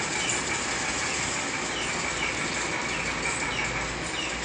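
Steady background hiss with faint, short falling chirps repeating irregularly about every half second.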